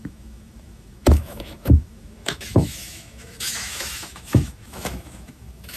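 A paperback book being handled: a few soft thumps as it is knocked and set against the desk, and a short rustle of pages being riffled through about two-thirds of the way in.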